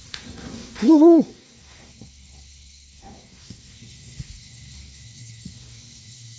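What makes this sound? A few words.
human voice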